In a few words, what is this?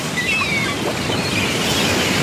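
ocean surf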